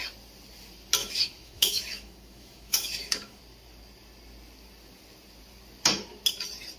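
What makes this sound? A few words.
spatula in wok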